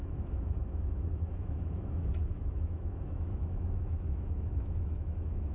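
Steady low road and engine noise inside the cabin of a moving Chevrolet SUV, with one sharp click about two seconds in.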